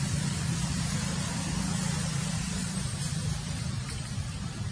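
Steady low hum of an engine running, over an even hiss.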